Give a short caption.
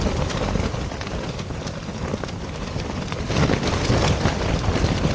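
Strong wind gusts buffeting a Ferrino Pumori mountaineering tent: the flysheet flaps and snaps rapidly and irregularly over a steady rumble of wind.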